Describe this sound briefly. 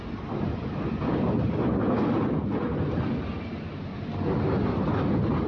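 Heavy diesel trucks rolling off a roll-on/roll-off ferry over its steel ramp: engines running with a steady rumble, and loud clanks and rattles as the wheels cross the ramp plates and joints, several coming in quick pairs.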